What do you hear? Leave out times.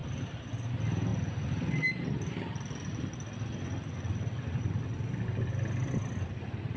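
Motor tricycle riding along a street: steady low engine and road rumble.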